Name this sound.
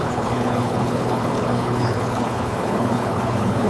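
moss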